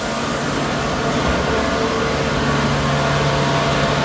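Kubota DC70 Plus combine harvester's diesel engine running steadily, growing slightly louder.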